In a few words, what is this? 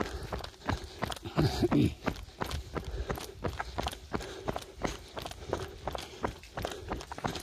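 footsteps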